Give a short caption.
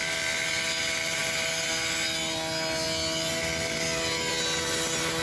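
Gas-powered rotary saw revving up to full speed and cutting into a burned car's trunk lid, its steady engine note over the grinding of blade on sheet metal.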